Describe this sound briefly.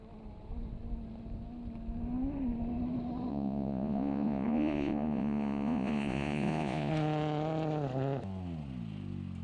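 Ford Fiesta RRC rally car's turbocharged four-cylinder engine revving hard, its pitch climbing and dropping in steps with the gear changes, loudest in two stretches as the car passes close.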